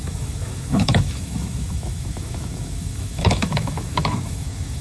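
A brake booster pressure sensor and its plastic connector being clipped into place by hand: a short group of plastic clicks and rattles about a second in, then a sharp snap about three and a half seconds in, followed by a few lighter clicks.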